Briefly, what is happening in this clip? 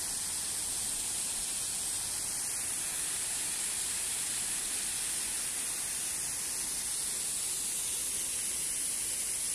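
Waterfall rushing steadily, a continuous hiss of falling water with a thin high steady hiss on top.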